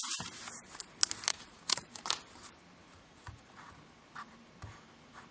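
Handling of a new iPod Touch and its packaging: rustling with several sharp clicks in the first half, then only faint, sparse taps as the player is turned in the hands.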